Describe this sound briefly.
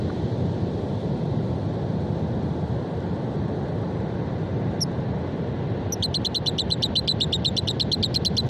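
Caged lovebirds chattering.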